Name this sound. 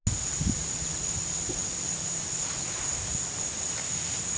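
insect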